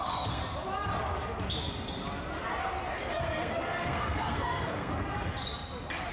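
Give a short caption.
A basketball bouncing on a hardwood gym floor during a game, amid overlapping voices of players and spectators. Everything echoes in the large hall.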